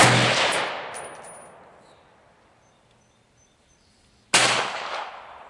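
Two rifle shots from an M14-pattern rifle firing 7.62x51mm NATO ball, about four seconds apart, each echoing and dying away over about a second and a half. A few brief metallic pings follow the first shot.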